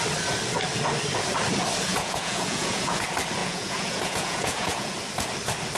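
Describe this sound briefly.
Nail gun firing nails into the wooden slats of a cable reel.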